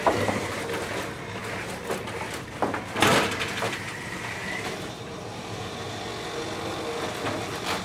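Small competition robot driving across foam floor tiles, its electric drive motors whining steadily with gear noise. A loud clunk comes about three seconds in.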